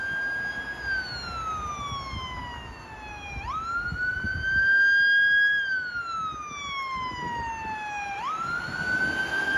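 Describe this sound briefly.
Emergency sirens of a fire rescue ambulance and its police escort approaching. First a pulsing steady tone with a fast yelp.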